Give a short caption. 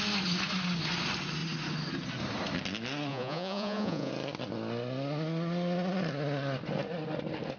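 Škoda Fabia R5 rally car's turbocharged four-cylinder engine at high revs on a gravel stage.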